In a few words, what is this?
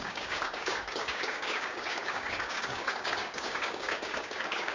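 applause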